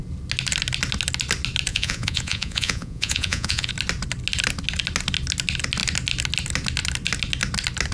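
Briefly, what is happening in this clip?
Fast typing on a 60% custom mechanical keyboard in an acrylic case.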